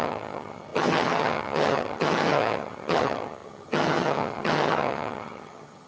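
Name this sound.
gunshots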